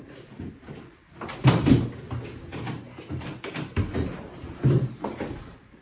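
A hotel room door and a large plastic pet carrier knocking and scraping as the carrier is dragged in through the doorway, with irregular bangs, the loudest about one and a half seconds in and again about four and a half seconds in.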